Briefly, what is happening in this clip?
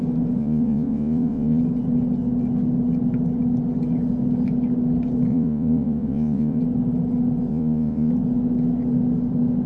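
Steady, unchanging hum with a single low tone, with a few faint clicks over it.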